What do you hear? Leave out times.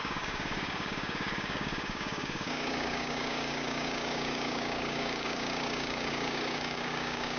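Kohler gasoline engine of a Woodland Mills HM122 portable bandsaw mill running steadily.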